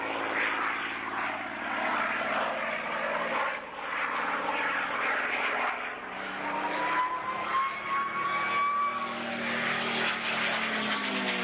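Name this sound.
propeller aircraft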